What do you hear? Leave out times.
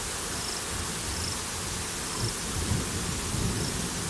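Outdoor bush ambience.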